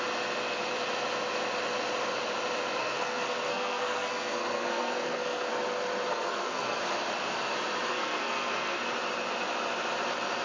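Concrete reclaimer plant machinery running: a loud, steady mechanical drone with several steady tones over it. A mid-pitched hum among them fades away about two-thirds of the way through.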